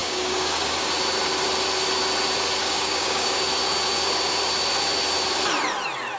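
Table saw running steadily at speed with a constant motor whine, not cutting, then switched off about five seconds in, its pitch falling as the blade spins down.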